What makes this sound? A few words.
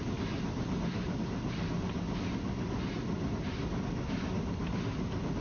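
steam train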